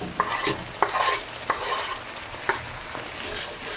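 Wooden spatula scraping and stirring tomato sauce in a hot frying pan, a handful of separate scrapes over a steady sizzle.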